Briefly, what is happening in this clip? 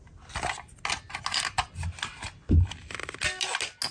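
Plastic toy mini disc shooter clicking and rattling in quick bursts as its trigger and mechanism are worked, with pauses between.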